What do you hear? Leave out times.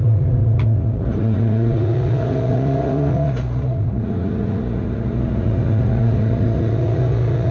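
A car's engine heard from inside the cabin while it is driven hard on a race track.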